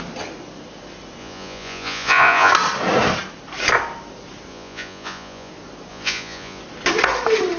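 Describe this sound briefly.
Kitchen handling sounds: a glass mixing bowl, an aluminium baking pan and utensils clinking and knocking on a wooden cutting board.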